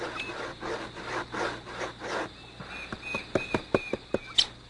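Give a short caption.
Rhythmic hand scraping.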